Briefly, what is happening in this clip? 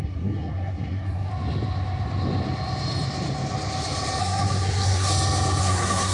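Approaching Union Pacific freight train led by several diesel locomotives.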